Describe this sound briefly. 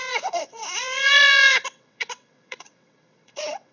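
A four-month-old baby crying from hunger.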